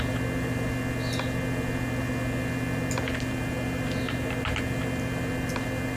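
A handful of sparse, separate clicks from a computer keyboard and mouse as shortcut keys are pressed and objects dragged, over a steady low electrical hum.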